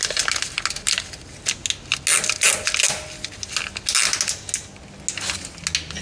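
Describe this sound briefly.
Nylon cable tie being pulled tight around a small plastic bag, its ratchet zipping and clicking in short pulls, with the bag crinkling in sharper rustles.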